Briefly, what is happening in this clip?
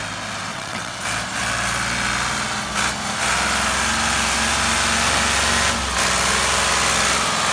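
Ford 4600 tractor's three-cylinder diesel engine working hard, hauling a heavily loaded sugarcane trolley.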